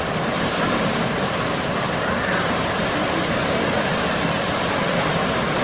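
Steady, even rush of a waterfall cascading down a rock face into a pool.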